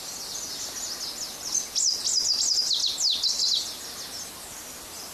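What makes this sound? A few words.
songbird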